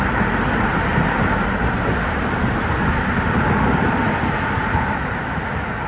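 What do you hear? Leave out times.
Steady outdoor background noise, a low rumbling hiss with no distinct events.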